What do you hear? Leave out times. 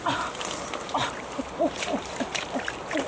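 Hands splashing and digging in shallow muddy stream water at a crab hole, with scattered wet clicks and splashes.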